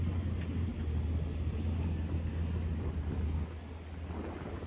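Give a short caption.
A heavy diesel truck running at a gravel loading site.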